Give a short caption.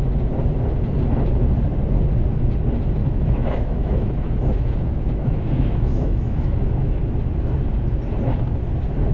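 Running noise of a limited express train travelling at speed: a steady rumble with occasional clicks of the wheels over rail joints.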